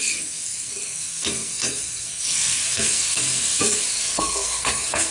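Bitter gourd (karela) slices sizzling in hot oil on a flat tawa, with a steady hiss that grows louder about halfway through. A metal spatula scrapes and taps the pan in sharp clicks as the slices are stirred.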